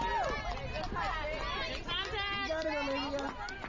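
Spectators and players yelling and cheering during a play in a softball game: one long held high shout at the start, then several excited voices overlapping. Two sharp knocks come near the end.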